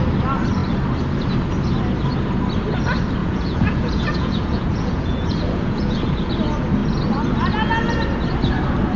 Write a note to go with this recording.
*Listen with headphones for best acoustic results. A busy atmosphere with regular traffic of all kinds and bird life. New textures are formed as wheels ride on cobble stones on the main transit road. The space colors low frequencies and can be reverberant with time. Major city arrivals and transits take place here. Stereo field is vivid and easily distinguishable. Recording and monitoring gear: Zoom F4 Field Recorder, LOM MikroUsi Pro, Beyerdynamic DT 770 PRO/ DT 1990 PRO.